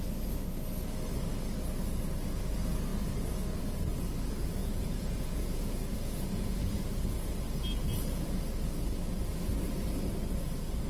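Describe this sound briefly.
Steady low drone of jet aircraft and apron machinery, muffled through a vehicle's cabin.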